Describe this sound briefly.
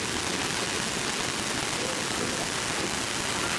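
Several ground fountain fireworks spraying sparks at once, a steady, loud rushing hiss that holds level throughout.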